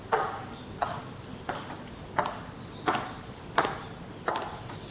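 Footsteps of hard-soled shoes on a hard floor, an unhurried walk of eight even steps, each a sharp click with a short ring.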